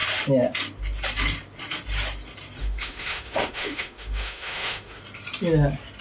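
Metal triangular straightedge scraping across wet cement render on a wall, a series of rasping strokes that shave off the excess plaster to level the surface.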